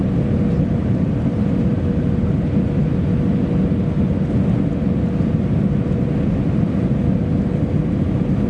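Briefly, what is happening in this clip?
Cabin noise of an Airbus A319-111 on approach, heard from a window seat over the wing: a steady rush of airflow and engine noise with a steady hum on one pitch above it.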